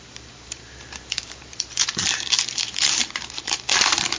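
Foil wrapper of a 2012 Bowman baseball card pack crinkling and tearing open by hand. A few light clicks come first, then dense crackling from about two seconds in, loudest near the end.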